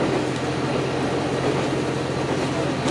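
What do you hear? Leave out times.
Diesel railcar running steadily at speed, heard from inside the car: a constant engine and wheel-on-rail hum.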